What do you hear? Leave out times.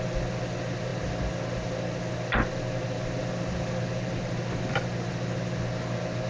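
Steady electric hum of a running kitchen appliance.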